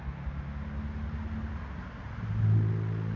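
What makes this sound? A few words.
engine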